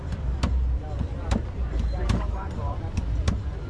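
Large knife chopping into a young green coconut on a wooden chopping block: about six sharp strikes at uneven intervals as the top is cut open, over a low hum of crowd chatter.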